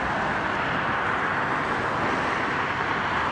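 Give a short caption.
Boeing 767-300ER's twin CF6-80 turbofans on final approach at low thrust.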